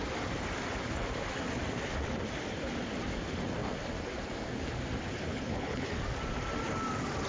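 Steady wind buffeting the microphone, a low rushing rumble.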